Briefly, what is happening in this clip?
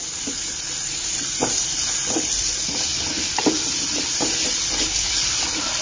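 Diced onion sizzling in butter and oil in a metal pot, being sautéed until fragrant, while a wooden spatula stirs and scrapes through it with frequent knocks against the pot.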